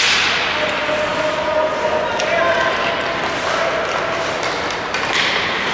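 Ice hockey play echoing in an arena: skates scraping hard on the ice twice, sharp clacks of sticks on the puck, and distant shouts from players on the ice.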